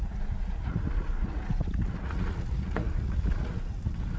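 Mountain bike riding a dirt trail: a steady low rumble from wind buffeting the microphone and from the tyres, with scattered sharp clicks and knocks from the bike rattling over the ground.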